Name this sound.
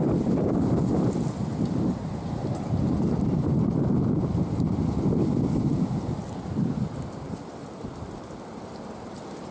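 microphone noise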